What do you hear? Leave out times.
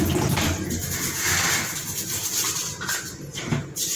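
Water running from a kitchen tap and splashing over a table fan's wire guard held in the sink as it is washed.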